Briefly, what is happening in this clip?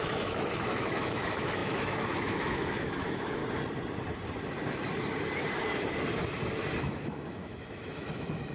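Passenger coaches of a long-distance express rolling past at speed.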